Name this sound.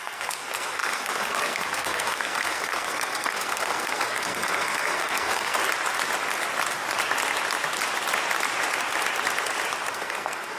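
applause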